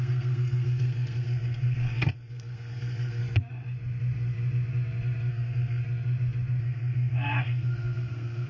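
Snowmobile engine idling steadily. Two sharp knocks come about two and a half and nearly three and a half seconds in.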